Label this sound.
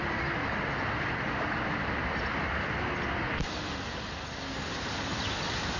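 ambient noise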